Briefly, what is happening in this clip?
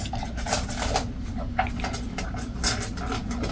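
Jindo dog eating from a stainless steel bowl: irregular crunching and clicking as it chews its food and its teeth and tongue tap the metal.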